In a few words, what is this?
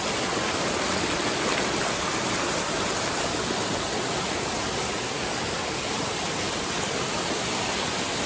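waterfall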